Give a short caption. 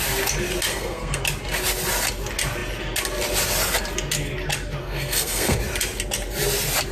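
Vegetable peeler scraping the skin off a McIntosh apple in short strokes, a quiet run of irregular small clicks and rasps.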